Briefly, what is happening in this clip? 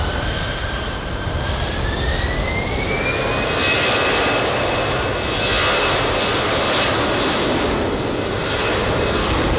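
Airbus A320-200's jet engines spooling up to takeoff thrust for the takeoff roll.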